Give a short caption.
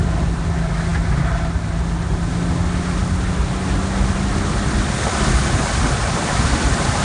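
Cabin sound of a 2010 BMW 3 Series being driven hard: a steady engine drone under heavy wind and road rush.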